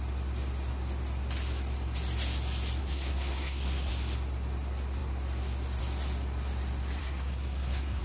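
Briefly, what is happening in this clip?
Loose plastic food-handling gloves rustling in patches as hands set balls of bun dough onto a baking tray, over a steady low hum.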